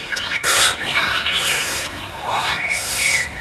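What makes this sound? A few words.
bird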